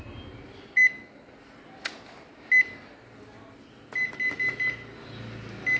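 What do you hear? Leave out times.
Ricoh MP 4002/5002 copier's operation panel beeping as its keys are pressed.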